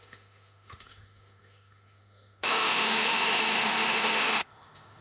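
Electric mixer grinder grinding wet tamarind chutney in one short burst of about two seconds; the motor starts suddenly, runs steadily and cuts off.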